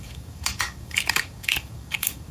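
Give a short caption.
JBL wireless earbuds and their plastic charging case being handled.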